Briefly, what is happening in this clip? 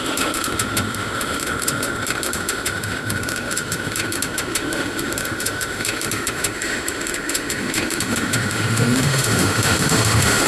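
Model train running on a layout's track: LMS 4-6-2 No. 6201 hauling coaches, its small electric motor whining steadily over a fast patter of fine clicks from the wheels on the rails.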